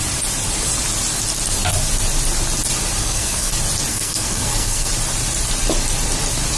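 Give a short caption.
Flour-coated marinated chicken legs deep-frying in hot oil: a steady bubbling sizzle with scattered small crackles and pops.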